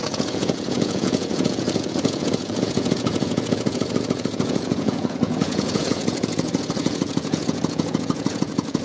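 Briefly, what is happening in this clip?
A veteran motorcycle engine running with an uneven beat.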